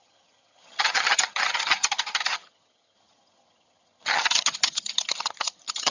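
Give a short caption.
Car tyre rolling over and crushing brittle objects.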